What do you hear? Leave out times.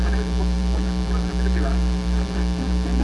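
Steady 60 Hz mains hum and buzz, a ground-loop noise induced into the recording by the camera's AC power adapter.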